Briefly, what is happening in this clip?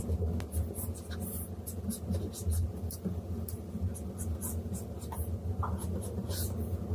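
Stylus nib scratching and tapping on the Huion Kamvas Pro 19 pen display's screen as lines are inked, in short strokes and quick runs of ticks, over a steady low hum.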